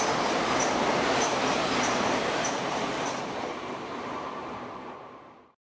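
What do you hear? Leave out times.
A blue JR Kyushu limited-express electric train passing through the station at speed.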